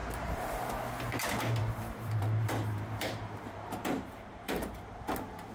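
Plastic hood face panel of a Toyota Tundra being pressed and patted into place by hand: a run of about nine sharp clicks and knocks, irregularly spaced.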